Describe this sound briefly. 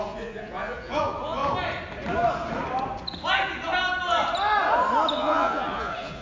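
A basketball bouncing repeatedly on a hardwood gym floor, amid shouting voices that echo in the large hall.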